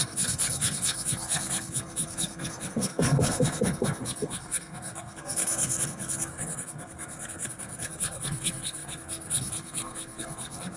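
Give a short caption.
Felt-tip marker scribbling fast back and forth on paper, coloring in an area in quick scratchy strokes.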